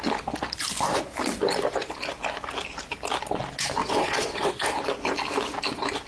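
A person chewing a full mouthful of food close to the microphone: an irregular run of smacking and clicking mouth sounds, several a second, the sharpest about two thirds of the way through.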